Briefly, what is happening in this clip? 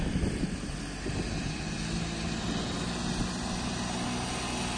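John Deere farm tractor's diesel engine running as it drives past pulling a loaded sugarcane trolley.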